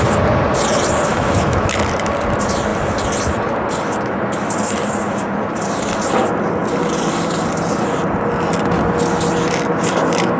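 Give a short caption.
Aerosol spray-paint can hissing in a quick run of short bursts of varying length as a tag is sprayed, over a steady low hum.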